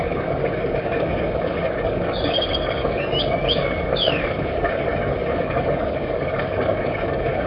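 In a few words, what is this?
ambient hum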